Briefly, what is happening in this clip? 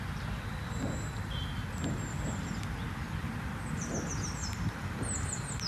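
Small birds chirping, many short high calls repeated on and off, over a steady low outdoor rumble.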